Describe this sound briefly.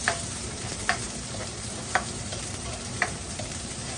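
Chopped garlic and shallot sizzling steadily in hot oil in a wok.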